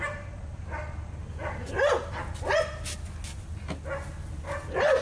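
Twelve-week-old Labrador retriever puppy barking in short, high-pitched barks, about four of them, the loudest about two seconds in.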